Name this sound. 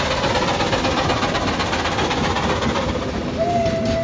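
steam locomotive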